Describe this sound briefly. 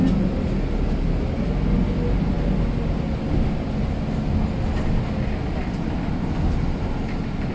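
MAN Lion's City city bus with a 4-speed Voith automatic, heard from the driver's cab while driving: a steady engine and road noise.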